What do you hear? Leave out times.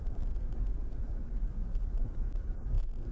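Car engine and road noise heard from inside the cabin while driving: a heavy, steady low rumble.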